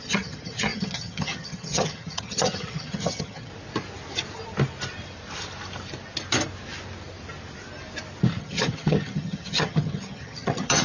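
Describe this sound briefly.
Small kitchen knife scraping the skin off a root and cutting it by hand.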